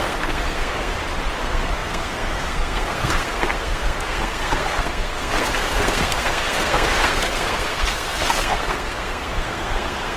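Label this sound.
surf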